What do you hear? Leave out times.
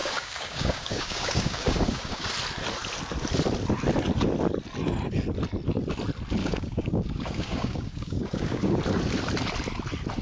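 River water splashing and sloshing close to a cell phone microphone, with wind buffeting the mic. The noise runs on loud and irregular, with many short splashy surges.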